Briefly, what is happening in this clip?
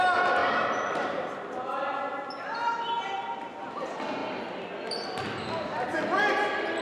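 Basketball dribbled and bouncing on a hardwood gym floor, mixed with shouted voices from players, coaches and spectators, all echoing in the gymnasium.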